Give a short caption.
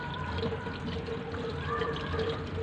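Tap water running steadily into a stainless steel sink, splashing over a piece of pork loin as it is rinsed and turned by hand.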